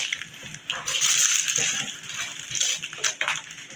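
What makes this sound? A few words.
plastic wrap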